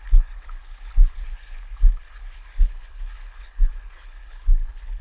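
Gentle water slapping at the surface, heard as low, muffled thuds about once a second over a faint wash of water.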